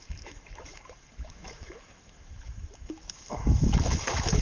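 Soft clicking of a baitcasting reel as the line is cranked in. About three and a half seconds in comes a loud splashing and thrashing at the water's edge as a poorly hooked bass shakes free near the bank.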